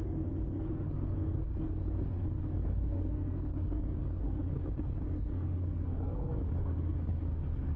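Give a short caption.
Steady drone of a moving vehicle's engine and road noise, with a constant low hum.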